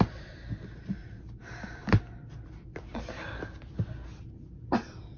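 Hardcover books being gathered and lifted as a stack: three sharp knocks as the books bump together, the loudest about halfway through, with soft rustling of covers and paper between them.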